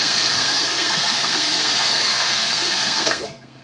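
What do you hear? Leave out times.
A short knock.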